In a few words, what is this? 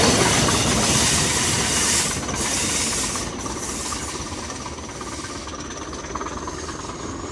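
diesel locomotive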